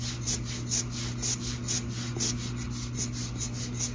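Rubber bulb air blower squeezed over and over, giving short puffs of air at about three a second. A faint steady low hum runs underneath.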